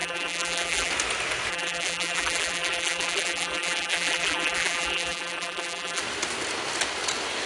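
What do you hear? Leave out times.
HO scale model train cars rolling steadily past on the track, with a constant whir and many irregular sharp clicks from the wheels running over the rails.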